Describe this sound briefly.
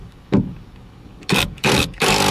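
A Makita 12-volt cordless drill, with a 10 mm socket fitted, backing out the bolts of a grab handle. It gives a few short trigger blips.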